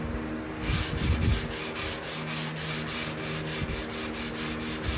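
Hand sanding along the edge of a bare wooden drawer, rhythmic back-and-forth rubbing strokes about three a second that begin about a second in, with a couple of dull bumps. A steady low hum runs underneath.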